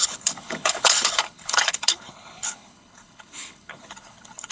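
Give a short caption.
Plastic wiring-harness connectors and bundled wires being handled and plugged into the back of a car stereo head unit: irregular clicks, rattles and rustling of cables.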